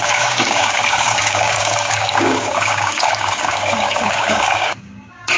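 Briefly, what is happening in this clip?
Cooking water from boiled drumstick leaves poured out of a steel pot past a plate held over its mouth into a steel vessel.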